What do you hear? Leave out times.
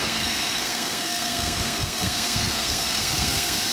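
Steam locomotive, LMS Black Five 44871, first hissing steam steadily and loudly.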